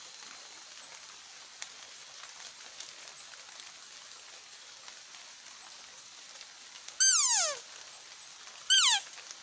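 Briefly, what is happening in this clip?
A traditional mouth-blown deer call, blown to lure deer.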